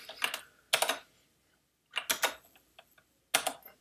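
Computer keyboard keys tapped in about five short, scattered clusters of clicks, the keystrokes that switch the screen from a browser window to a full-screen slide.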